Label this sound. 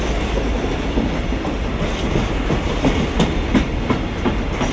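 freight train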